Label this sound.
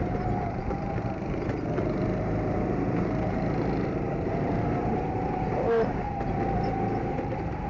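go-kart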